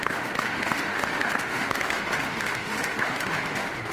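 Audience applauding, the steady clapping of many hands at once.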